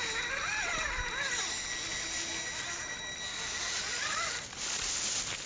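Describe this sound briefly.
Traxxas Summit RC truck's electric motor and gears whining, the pitch wavering up and down with the throttle as it crawls over the rough ground.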